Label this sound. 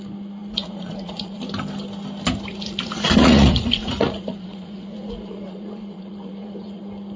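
pouring water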